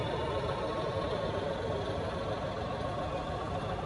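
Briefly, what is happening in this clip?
Remote-control construction models running: a steady engine-like drone with a held whine of small motors.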